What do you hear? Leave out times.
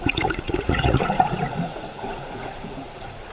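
Scuba diver breathing through a regulator underwater: a short hiss on each inhale.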